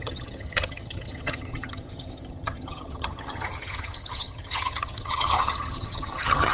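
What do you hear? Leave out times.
Hibiscus-strawberry lemonade pouring in a thin stream into a glass of ice cubes, splashing and trickling over the ice.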